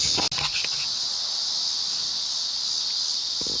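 Steady high-pitched insect chorus, with a few clicks and a sudden brief cut-out of the sound about half a second in.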